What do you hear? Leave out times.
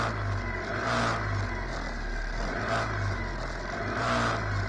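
602 cc racing buggy engines idling, with about five short throttle blips that swell and fall back while the cars stand still.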